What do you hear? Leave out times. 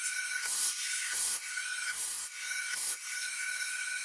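Millermatic 211 MIG welder tack-welding steel suspension mounts onto a truck frame: a steady crackling hiss that stops briefly again and again as the trigger is let off between tacks.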